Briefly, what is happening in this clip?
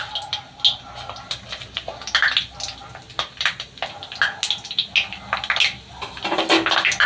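Bay leaves and whole garam masala spices crackling and popping irregularly in hot oil in a kadai: the sputter of whole spices being tempered.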